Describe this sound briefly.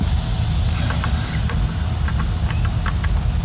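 Outdoor hose spigot being turned on by hand: a few light clicks from the valve handle and several short, high squeaks, over a steady low rumble.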